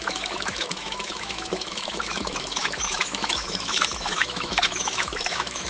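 Water from a miniature water pump trickling and splashing out of a small spout into a toy trough, with many small drips and splashes and a low steady hum underneath.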